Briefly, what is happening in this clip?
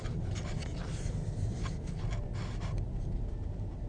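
Steady low rumble of a car's cabin while driving.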